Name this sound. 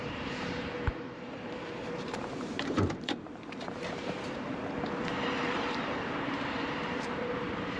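car door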